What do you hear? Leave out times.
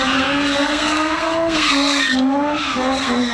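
A car drifting at a meet: the engine is held at high revs, its pitch wavering up and down continuously, while the tires squeal and skid.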